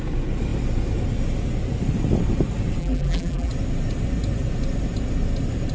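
Car cabin noise while driving: a steady low rumble of engine and road. A light, regular ticking starts about halfway through.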